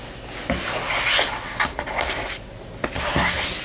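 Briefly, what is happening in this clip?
Hands handling gift packaging on a tabletop: irregular rustling of paper and cloth with light knocks and clicks.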